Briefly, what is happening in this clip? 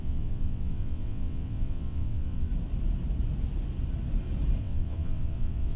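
Steady low rumble of road traffic, buses and cars passing through a city junction.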